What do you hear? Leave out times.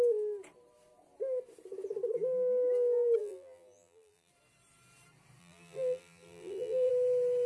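Puter pelung, a long-cooing breed of domesticated Barbary dove, cooing over and over.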